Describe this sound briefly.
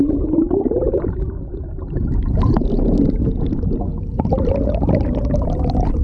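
Humpback whale calls heard through a camera held underwater: about six low moans, each sliding up and down in pitch, over a muffled rush of water.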